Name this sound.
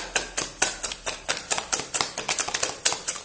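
playing cards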